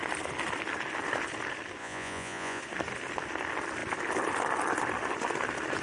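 Kick scooter tyres rolling over a gravel trail strewn with dry leaves: a steady rough rolling noise with many small scattered clicks and crunches.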